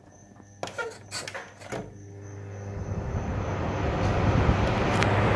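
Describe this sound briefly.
Air conditioner indoor-unit fan running with a steady rush of air and a low hum.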